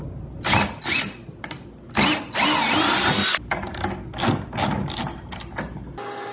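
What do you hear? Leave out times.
Tools clicking and knocking against a router sled's aluminium linkage.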